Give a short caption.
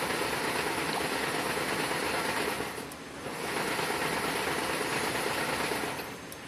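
Wire-harness braiding machine running, its bobbin carriers making a steady, dense mechanical clatter.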